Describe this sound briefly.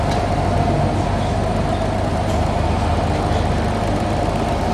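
Steady machine hum from the Cloaca digestion machine's pumps and stirrer motors, a constant noise with a steady mid-pitched tone and a low hum underneath.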